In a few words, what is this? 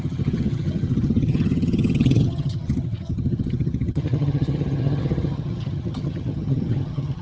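motorcycle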